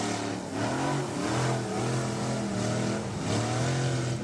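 Pickup truck engine revving hard while churning through deep mud, its pitch climbing and falling several times, with short dips about a second in and near the end.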